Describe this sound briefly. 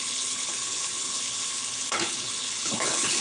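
Onions and spices sizzling in hot oil in a metal pot, a steady frying hiss. A few sharp clicks come as the spices are tipped in.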